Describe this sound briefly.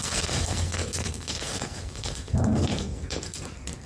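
Dry branches and brush rustling, scraping and crackling as they are dragged and piled onto a small burning brush pile, with footsteps on dry leaves.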